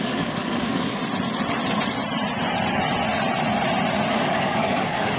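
Beef fajita strips sizzling in a disco, a steel plow-disc wok, set over a gas burner: a steady, dense hiss together with the low, even rush of the burner flame.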